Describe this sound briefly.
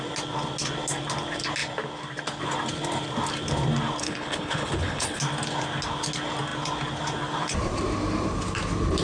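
Small screwdriver clicking and scraping on the screws and plastic housing of a Philips AquaTouch electric shaver being taken apart, with scattered light clicks and taps of plastic parts being handled.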